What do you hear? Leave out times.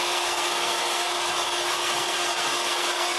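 Bench-top table saw running steadily on one pitch while timber is ripped to width.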